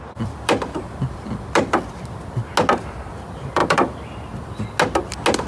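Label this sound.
knocks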